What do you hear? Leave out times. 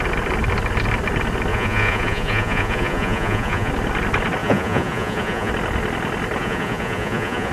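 Motorboat engine idling with a steady low hum.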